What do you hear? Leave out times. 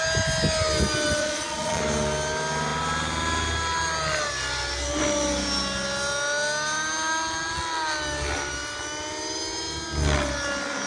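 Align T-Rex 600 Nitro Pro DFC radio-controlled helicopter in flight, its OS 55 HZ Hyper two-stroke nitro engine running with a steady whine whose pitch keeps dipping and rising as it manoeuvres.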